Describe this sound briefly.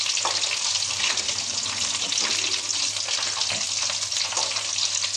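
Potato cheese balls frying in hot oil in a wok: a steady crackling sizzle, with a few light knocks of a slotted metal spatula against the pan.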